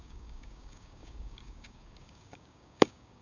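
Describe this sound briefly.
Marttiini Wilderness Axe, a small hatchet with a carbon-steel head and ash handle, chopping a dead branch in short strokes: a run of sharp knocks.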